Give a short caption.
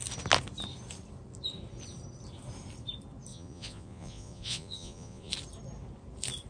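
A tortoise biting and crunching leafy greens.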